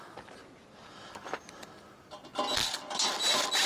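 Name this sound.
drill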